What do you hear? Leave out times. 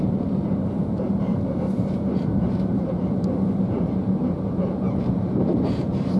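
Inside a Southern Class 377 Electrostar electric multiple unit running at speed: a steady rumble of wheels and carriage with a constant low hum.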